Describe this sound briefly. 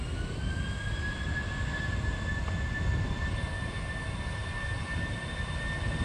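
Airbus A320-232's IAE V2500 turbofan engines spooling up for takeoff.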